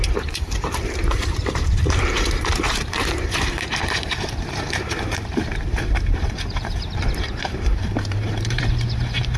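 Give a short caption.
Hoofbeats of a horse walking on soft wood-chip arena footing, with a person's footsteps alongside, as the horse is led at a walk.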